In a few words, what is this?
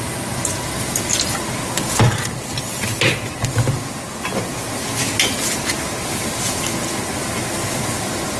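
cooking wok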